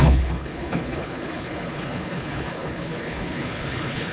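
A frying pan of prawns knocked down onto the gas hob's grate with a single heavy thump right at the start, followed by a steady hiss from the burner and the frying.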